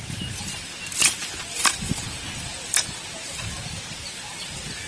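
Dry firewood sticks clacking against each other as they are laid over a small kindling fire: three sharp knocks, the loudest about a second in, over a low rumble.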